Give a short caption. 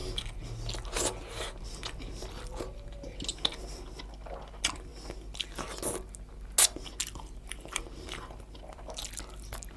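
Close-miked chewing and wet mouth sounds of a person eating chicken curry with rice by hand, with irregular smacks, bites and clicks.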